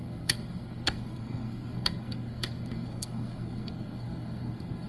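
Small sharp clicks and taps, about six of them at uneven intervals, as parts and wires inside a Q-switched Nd:YAG laser machine are handled during disassembly, over a steady low hum.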